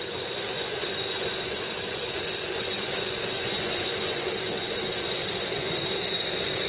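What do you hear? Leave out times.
Kawasaki T-4 jet trainer's twin turbofan engines running: a steady high-pitched whine over a rushing roar.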